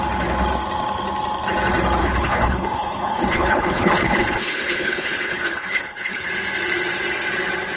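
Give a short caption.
Wood lathe running while a hand-held turning tool scrapes and cuts into the spinning wooden blank: a steady machine whir with the rasp of the tool on the wood. The sound shifts abruptly a few times.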